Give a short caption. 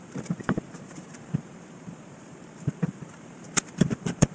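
Workbench clatter as pine frame parts and bar clamps are handled and set: irregular knocks and clicks, with a few short harsh rasping bursts.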